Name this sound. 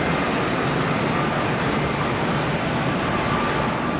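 jet engine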